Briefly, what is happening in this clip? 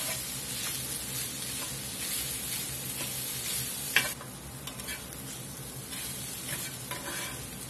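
Spatula stirring and scraping onions, mushrooms and tomato paste around a hot cast-iron skillet over a steady sizzle, with a few sharp clicks of the spatula against the pan.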